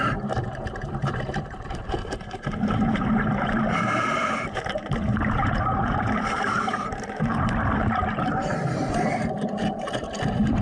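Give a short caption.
Underwater sound of a diver breathing through a regulator.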